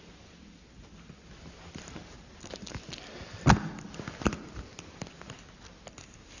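Close handling noise at the pulpit: soft rustling with a few sharp knocks, the loudest just under four seconds in and a second about a second later.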